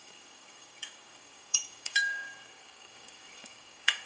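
A metal spoon clinking against a glass baking dish: about four light, separate taps with quiet between, one of them ringing briefly.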